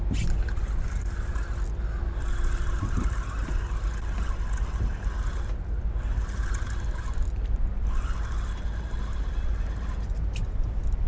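Wind rumbling on the microphone. A fishing reel whirs in three stretches of a second or two each while a fish that has just taken a live bait under a float is played on a bending rod.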